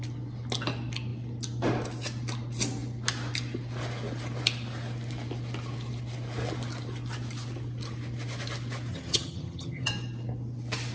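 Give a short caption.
Close-miked eating of a seafood boil: scattered wet smacks and small sharp clicks from chewing and the mouth, over a low steady hum.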